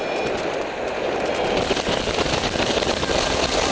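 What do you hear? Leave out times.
Wind rushing over the microphone of a camera carried on a paraglider in flight: a steady rough noise.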